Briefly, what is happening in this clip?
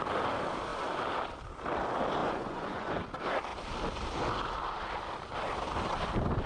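Skis scraping and carving over packed snow on a piste, with wind rushing over the microphone.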